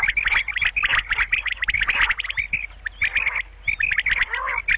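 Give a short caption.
Common quail calling in a dense, rapid run of clicking, chattering notes.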